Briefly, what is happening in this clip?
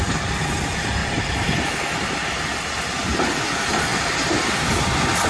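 GWR Castle class 4-6-0 steam locomotive 5043 Earl of Mount Edgcumbe rolling slowly past with its tender, wheels clicking over rail joints.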